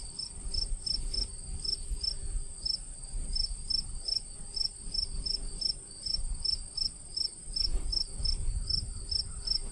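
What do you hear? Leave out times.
Insects chirping.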